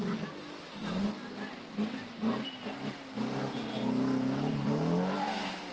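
Suzuki Jimny 4x4's engine revving hard under load, its pitch rising and falling again and again as it pushes through a river and climbs the muddy bank.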